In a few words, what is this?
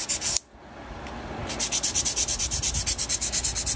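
sanding stick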